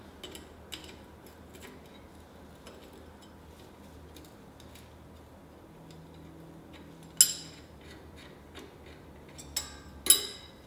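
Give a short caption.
Scattered metallic clicks and taps of a hand wrench working the lock nut and adjuster nut on an ATV's parking brake, irregularly spaced, with a few sharper clinks spread through.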